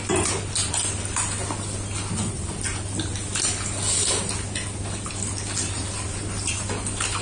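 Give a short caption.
Eating sounds at a meal.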